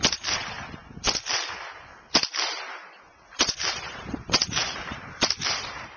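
Scoped rifle fired seven times in quick succession, about a second apart, each shot's crack trailing off in a short echo.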